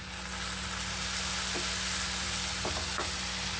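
Soft sizzling as cooled boiled milk hits the hot, ghee-cooked banana and semolina mixture in a non-stick pan, with a few faint taps of a wooden spatula.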